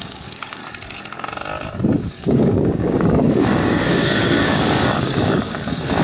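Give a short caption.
Small youth dirt bike engine running and revving as it is ridden, its pitch rising and falling with the throttle.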